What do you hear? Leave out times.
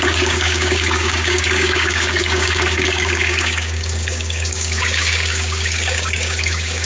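Tap water pouring steadily into a plastic basin of rice in a sink while a hand swishes and rubs the grains to wash them, with a steady low hum underneath.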